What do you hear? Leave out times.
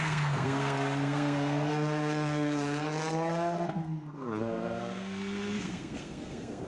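Rally car engines at full throttle on a stage, growing louder as a car approaches. The revs climb through the gears with short dips at each shift.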